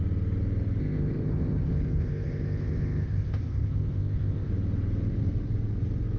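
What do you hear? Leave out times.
Harley-Davidson Low Rider's Milwaukee-Eight 107 V-twin running just after a start, as the bike pulls away and rides slowly, its pitch stepping up and down with the throttle a few times.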